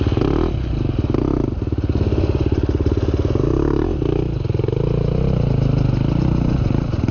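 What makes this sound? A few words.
dirt bike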